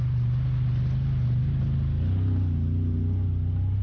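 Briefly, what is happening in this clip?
Honda Talon 1000R side-by-side's parallel-twin engine running under way, its note rising and falling a little with the throttle.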